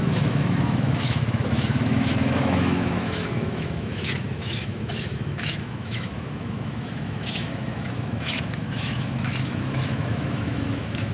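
Yellow plastic spatula scraping against a stone cobek mortar as cut fruit is tossed in thick rujak sauce: short wet scrapes in irregular strokes, about one or two a second, over a steady low rumble of traffic.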